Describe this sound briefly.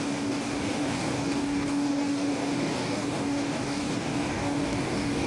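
Engine room machinery of a dual-fuel diesel-electric LNG carrier running continuously: a loud, steady rushing din with a constant hum at one pitch running through it.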